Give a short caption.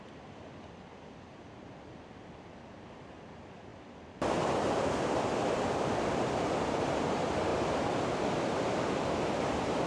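St. Mary Falls, a waterfall, rushing steadily.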